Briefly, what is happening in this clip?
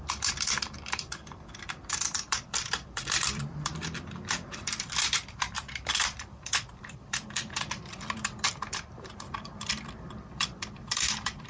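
Plastic joints and panels of a Super Wings transforming plane toy clicking and snapping irregularly as it is folded by hand between plane and robot form.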